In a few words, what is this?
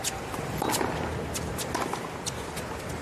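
tennis ball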